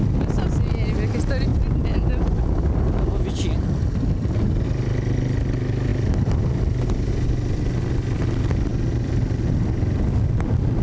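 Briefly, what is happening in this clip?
Quad bike (ATV) engine running steadily under way, a constant low hum that holds its pitch throughout.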